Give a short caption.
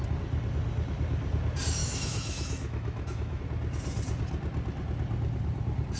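An old tractor engine runs steadily, belt-driving an antique sawing machine.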